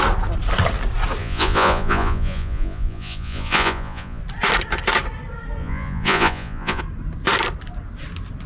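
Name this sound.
stones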